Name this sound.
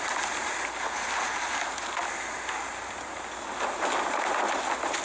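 armour clinks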